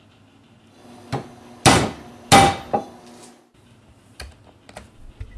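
Hammer blows on a socket set on a raw water pump's bearing, driving the bearing out of its housing clamped in a vise: a light tap, then two hard metal blows about two-thirds of a second apart that ring briefly, then a lighter tap and a few small knocks.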